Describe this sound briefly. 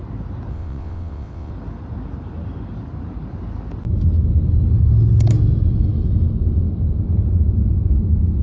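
Steady low road and engine rumble inside a moving car's cabin.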